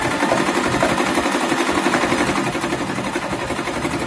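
Singer Simple 3232 portable electric sewing machine running steadily, needle and feed going in a fast even rhythm as it sews a decorative pattern stitch.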